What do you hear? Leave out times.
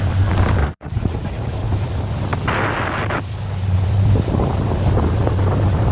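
A small fishing boat's motor runs steadily underway, with wind buffeting the microphone and water rushing past the hull.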